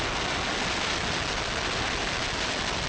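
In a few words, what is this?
firecrackers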